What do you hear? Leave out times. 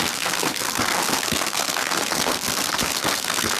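Ground fireworks and firecrackers going off: a dense, continuous rapid crackling and popping that stays loud and even throughout.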